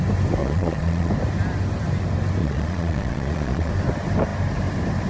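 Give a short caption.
A lifeboat's engines running steadily under way in heavy seas, with wind buffeting the microphone and occasional slaps of waves and spray.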